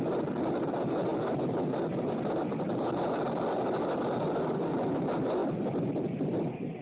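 Loud wind rush on the microphone held out of the open window of the moving KiHa 205 diesel railcar, mixed with the railcar's running noise. The level dips slightly near the end.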